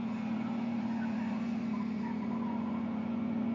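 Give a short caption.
Pickup truck engines of a Ford Ranger and a Toyota Hilux strapped together in a tug of war.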